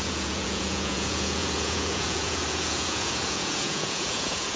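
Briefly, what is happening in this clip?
O&K RH 8.5 tracked excavator's six-cylinder Deutz diesel engine running while the boom and demolition pulverizer are worked, its low engine note swelling and easing several times.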